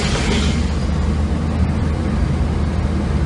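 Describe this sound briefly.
Car engine and road noise.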